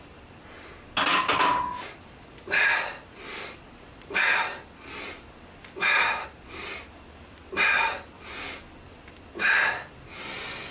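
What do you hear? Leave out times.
A man breathing hard through a set of bent-over one-arm dumbbell rows.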